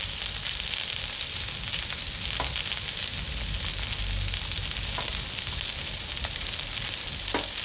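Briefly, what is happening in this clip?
Meat sizzling steadily in an aluminium-foil tray on the hot top of a small wood-burning camp stove, with two sharp clicks along the way.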